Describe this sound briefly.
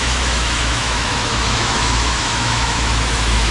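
Road traffic on wet asphalt: several cars pass one after another, their tyres hissing on the wet road over a steady low rumble of engines.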